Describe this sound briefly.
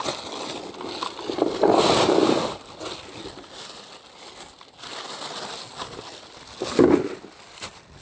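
Plastic bag holding harvested aronia berries rustling and crinkling as it is handled.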